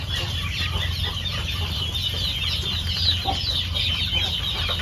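A flock of young Muscovy ducks peeping: a dense, overlapping chorus of short high chirps that thickens in the second half.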